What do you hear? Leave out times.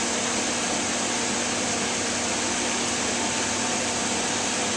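Blower door fan running steadily as a hum with a few held tones, keeping the house depressurized at about 15 pascals for a leak check.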